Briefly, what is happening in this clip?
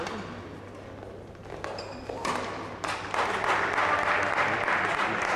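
Badminton doubles rally: racket hits on the shuttlecock ring out in a large hall as sharp cracks.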